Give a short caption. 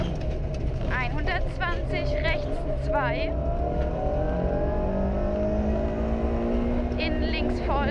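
Suzuki Swift Sport rally car engine heard from inside the caged cabin, driven hard on a stage. The revs climb and drop repeatedly through gear changes and lifts.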